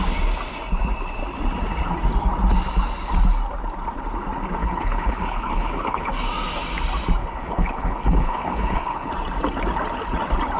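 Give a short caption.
Scuba diver breathing through a regulator underwater.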